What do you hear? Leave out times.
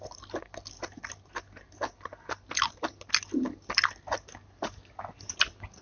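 A person chewing and crunching mouthfuls of rice and curry eaten by hand.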